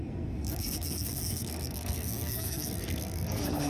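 Spinning reel being wound in, a soft rubbing whir of the rotor and line, over a low rumble; light water splashing comes in near the end as the hooked trout nears the surface.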